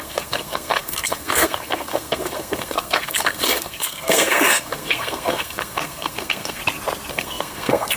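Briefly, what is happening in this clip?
Close-up eating sounds of a person slurping wide potato noodles from a spicy broth and chewing them, with many small wet clicks and smacks. Several longer, louder slurps stand out among the chewing.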